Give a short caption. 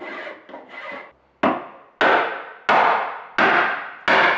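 Mallet blows on a chisel chopping a square mortise through a merbau workbench top.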